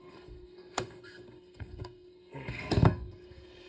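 Click-together laminate flooring planks being unclipped and lifted off the floor by hand: a sharp click about a second in, then a louder knocking, scraping burst near three seconds.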